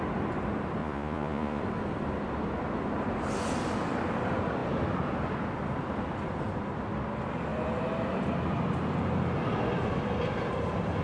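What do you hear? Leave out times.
Steady urban road traffic, cars and trucks passing close by, mixed with electric trains running across the railway bridge overhead.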